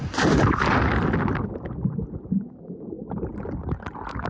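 A person jumping feet-first into a pool of water: a loud splash about half a second in, then the sound goes muffled as it is heard from underwater, with a low rumble and bubbles popping and gurgling.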